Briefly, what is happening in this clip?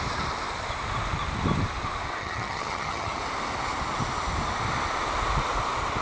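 Small waves washing onto a sandy shore in a steady hiss.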